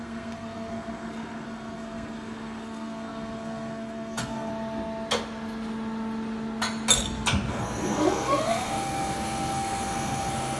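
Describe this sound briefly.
Daewoo Puma 10S CNC lathe running.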